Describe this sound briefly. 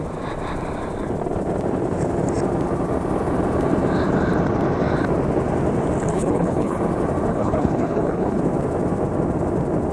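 Steady, dense low rumbling noise drone of an ambient noise soundtrack.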